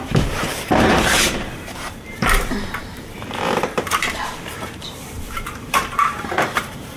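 Sheet-metal cabinet panel of a portable dishwasher being handled and fitted back on: a string of separate metal clanks, scrapes and rattles, with a longer rattle about a second in.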